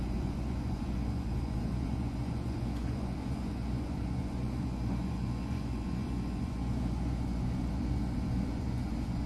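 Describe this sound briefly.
Steady low drone of an idling vehicle engine.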